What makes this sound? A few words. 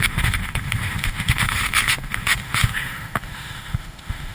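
skis in snow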